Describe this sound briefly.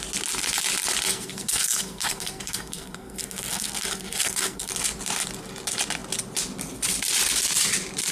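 Small clear plastic bags of diamond-painting resin drills crinkling as they are handled and worked apart, in irregular spells with short quieter gaps.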